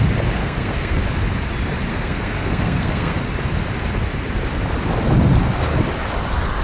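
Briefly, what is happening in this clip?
Sea waves washing and breaking against jetty rocks, coming in swells, with wind buffeting the microphone as a low rumble.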